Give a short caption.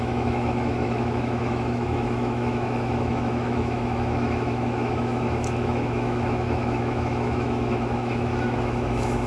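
Electrolux top-loading washing machine in its spin cycle, spinning a pair of sneakers dry: a steady motor and drum hum with a few fixed tones.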